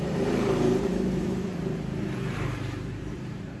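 A motor vehicle's engine passing by: it swells to its loudest about a second in, then slowly fades.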